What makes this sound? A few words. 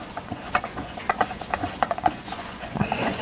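hand tool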